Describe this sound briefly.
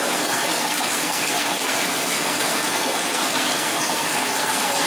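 Aquarium filter water splashing and trickling steadily at the tank's surface.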